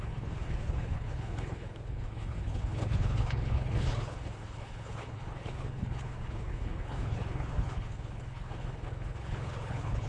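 Motor of a fishing boat running steadily at sea, with wind on the microphone. One short knock near the end.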